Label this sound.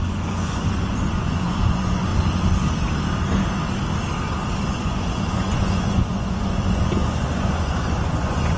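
engine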